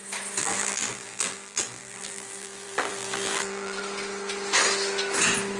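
Block-making machine running with a steady motor hum, broken by irregular metal knocks and clanks from the machine and its steel pallets.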